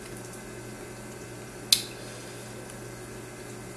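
Baseball trading cards handled by hand over a faint room hum, with one short, sharp click about two seconds in.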